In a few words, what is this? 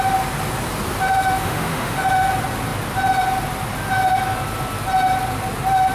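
bus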